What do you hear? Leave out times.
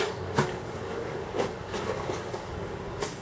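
Hands rummaging inside a backpack: a handful of short rustles and knocks.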